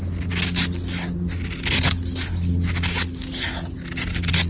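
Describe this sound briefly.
Knife blade shaving thin curls off a wooden stick to make a feather stick: a run of short scraping strokes.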